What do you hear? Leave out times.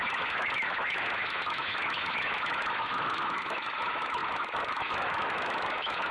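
Steady rushing noise of wind and water around a sailing dinghy under way in choppy water.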